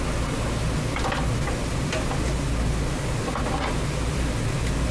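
A few light, sharp clicks of an Allen key and small metal parts being worked on a reel-to-reel tape recorder, over a faint steady low hum.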